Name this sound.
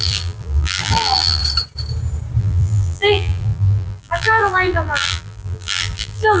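trampoline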